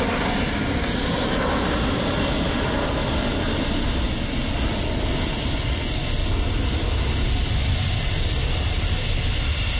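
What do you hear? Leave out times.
Jet airliner taking off and climbing away, its engine noise a steady loud rumble.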